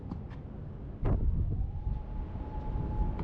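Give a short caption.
A siren wailing.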